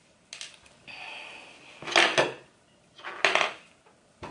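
Small objects being handled close by: a few short clinks and knocks, the loudest about two seconds in, with a faint hiss just before it.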